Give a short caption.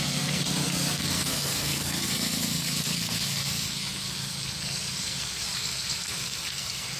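Beef steak slices and onion rings sizzling in a frying pan: a steady hiss with scattered sharp pops and crackles.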